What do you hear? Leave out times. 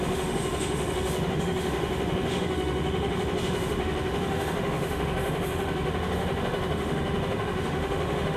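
Cummins ISL-G natural-gas engine of an Orion VII bus idling steadily, heard from inside the passenger cabin, with a few faint clicks and rattles.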